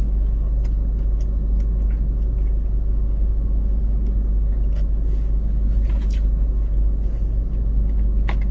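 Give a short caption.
Steady low rumble of a car heard from inside the cabin, the engine idling while the car stands still, with a few faint clicks of chewing and chopsticks on a food tray.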